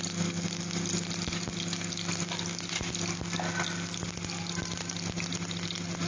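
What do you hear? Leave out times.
Sliced onions frying in desi ghee in a small steel pan: a steady sizzle broken by frequent sharp pops and crackles, over a steady low hum.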